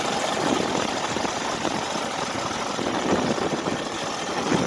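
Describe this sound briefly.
2012 Scania G400 tractor unit's six-cylinder diesel engine idling steadily.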